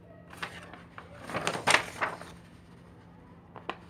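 Rustling and scraping handling noise, loudest around two seconds in, followed by two short clicks near the end.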